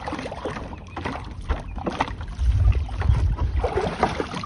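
Water sloshing and splashing irregularly as a German Shorthaired Pointer wades and steps about in a shallow plastic kiddie pool.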